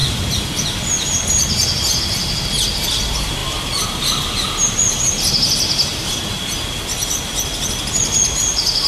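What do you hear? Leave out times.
Night chorus of tree frogs calling.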